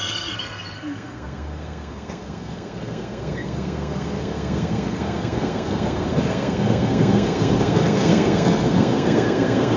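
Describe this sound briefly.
MBTA Orange Line subway train running past the platform.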